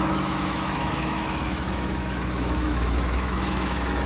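Farm tractor's diesel engine running steadily as the tractor moves through a muddy field.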